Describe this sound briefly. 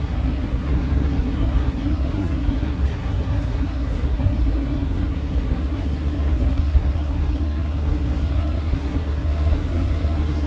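Scania K230UB Omnilink bus running, heard from inside the rear of the saloon.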